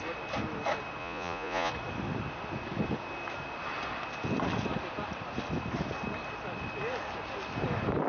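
Firefighting at a burning shed: a steady noisy rush under a constant high whine, with voices, a few sharp cracks and a louder burst of noise near the end.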